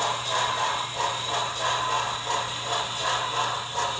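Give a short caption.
HO-scale NYC J-1 Hudson 4-6-4 model steam locomotive running.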